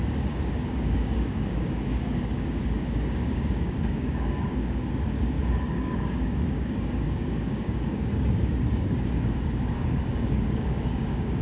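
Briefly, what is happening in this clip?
Metro E Line light-rail train running, heard from inside the car: a steady low rumble of wheels on rails.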